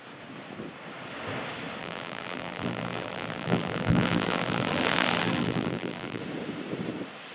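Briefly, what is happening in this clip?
Ocean wave surging up a narrow channel in the shore rocks.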